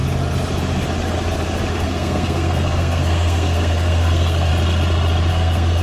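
Bizon Gigant Z060 combine harvester's SW680 six-cylinder diesel engine running while the machine cuts grain, a loud steady low drone over the noise of the working machinery.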